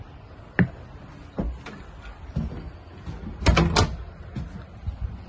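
Footsteps knocking on a wooden porch deck, then a glass-panelled wooden door clicking and clattering as it is pushed open about three and a half seconds in, the loudest sound.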